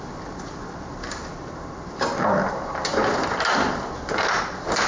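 The plastic back cover of a 2009 Vizio 55-inch LCD TV being set down and seated on the set, knocking and scraping. From about two seconds in there is a run of five or six clicks and knocks as it is lined up and pressed into place.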